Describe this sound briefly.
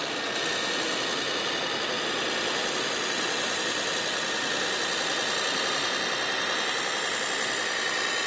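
Radio-controlled 1:8-scale construction models running, with a steady engine-like drone and the whine of their motors gliding up and down in pitch as they move.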